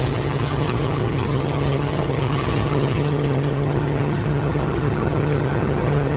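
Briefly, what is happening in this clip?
John Deere 4066M tractor's four-cylinder diesel engine running steadily under load, driving a Fieldmaster GM180BB mulching mower that shreds thin gorse, with a dense, continuous rattling clatter from the mower.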